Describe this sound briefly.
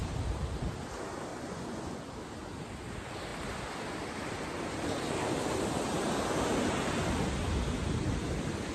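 Ocean surf breaking and washing up the sand.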